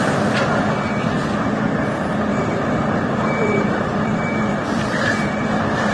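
Articulated lorry's diesel engine running steadily as the truck moves slowly across the icy yard, over a steady outdoor hiss.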